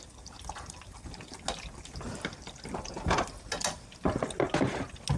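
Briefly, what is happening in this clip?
Fish cakes shallow-frying in hot oil in a pan, sizzling with a steady crackle.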